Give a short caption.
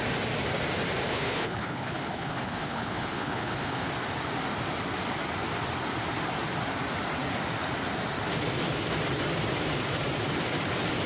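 Steady rushing noise of water.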